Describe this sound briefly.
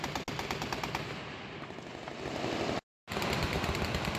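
Many machine guns firing at once in long, overlapping automatic bursts, a dense continuous rattle of fire.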